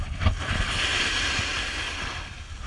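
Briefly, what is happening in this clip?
Snowboard sliding and carving down firm snow: a scraping hiss that swells and fades with each turn, with wind on the microphone.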